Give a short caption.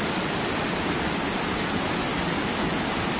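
Flooded mountain stream rushing over rocks and boulders, swollen after heavy rain, in a steady, unbroken noise.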